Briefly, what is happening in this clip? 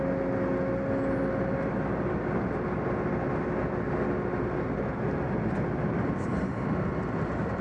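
Diesel engines of a tracked excavator and a tracked dumper running steadily, with a steady hum in the background and a few knocks from debris being handled.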